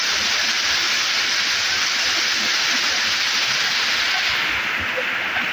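Heavy rain pouring down onto a flooded street, a dense steady hiss. About four and a half seconds in it turns a little duller as the highest part of the hiss drops away.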